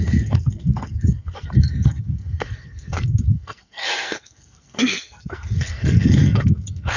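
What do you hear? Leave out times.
Footsteps crunching on a dry dirt and gravel trail at a steady walking pace, with patches of low rumble that come and go.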